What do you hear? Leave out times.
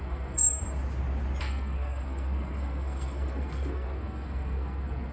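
Steady low outdoor rumble.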